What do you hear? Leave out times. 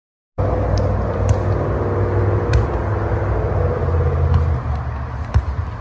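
Players' short, high-pitched shouts during a beach volleyball rally.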